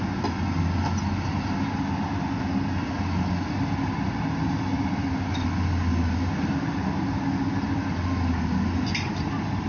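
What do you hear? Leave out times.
Komatsu PC200 crawler excavator's diesel engine running steadily under load as the machine travels on its steel tracks, with a few sharp metallic clanks.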